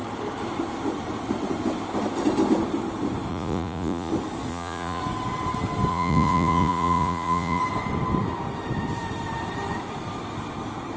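A train moving through a station, its wheels rumbling on the track. About halfway through, a steady high tone joins in for several seconds, typical of squealing wheels or brakes.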